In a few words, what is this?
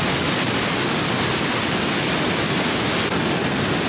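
waterfall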